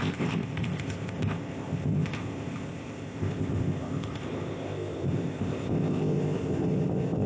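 A bus running along a mountain road, its engine and road rumble steady and loud, with wind buffeting the microphone held at an open window. Scattered knocks and rattles come and go, thickest at the start and near the end.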